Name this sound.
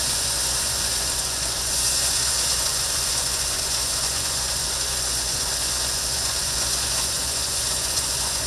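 griddle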